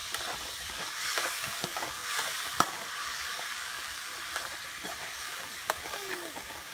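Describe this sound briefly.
Food frying in a stainless steel pan on a portable gas stove.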